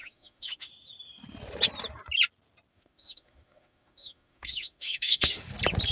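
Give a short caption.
Budgerigars chirping and chattering in many short, high calls, with a few louder thumps and rustles among them.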